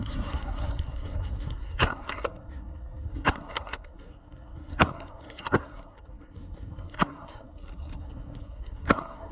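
Wind buffeting the microphone, with about ten sharp, irregular clicks or taps scattered through it.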